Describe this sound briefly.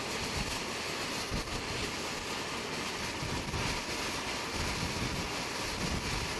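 UH-1Y Venom helicopter running on the ground, its turbine and rotor noise a steady, dense rush that doesn't change.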